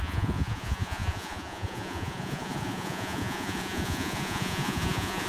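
A Toyota 4Runner driving through a shallow creek crossing: water sloshing and rushing against its wheels over a low engine rumble, building as the SUV comes close. Wind on the microphone.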